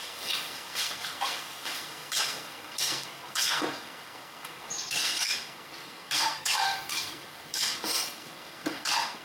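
A metal cooking spatula scraping and knocking against a pan in irregular strokes, roughly one to two a second.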